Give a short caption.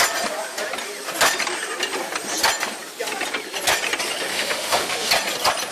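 Steam-driven ratchet wheel of a Cugnot fardier replica clicking as the carriage moves.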